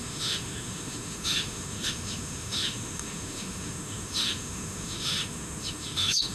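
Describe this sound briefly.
Eurasian tree sparrows chirping: a steady run of short, high chirps, with four louder, sharper chirps spread through, over a steady high insect drone.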